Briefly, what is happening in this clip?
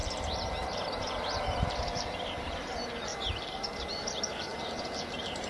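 Open-air countryside ambience: birds chirping.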